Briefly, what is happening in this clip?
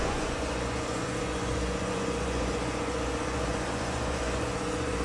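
Boat's Cummins diesel engine running steadily under way: an even low drone with a steady hiss of wind and water over it.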